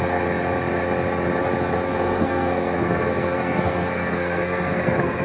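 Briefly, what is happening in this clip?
Small fishing boat's engine running steadily under way at about 12 knots, its pitch holding constant.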